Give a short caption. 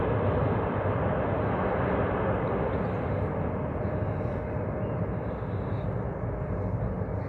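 Jet engines of an Iberia Airbus A330 on final approach, landing gear down, their rumble fading steadily as the airliner flies away toward the runway, with a steady hum running through the noise.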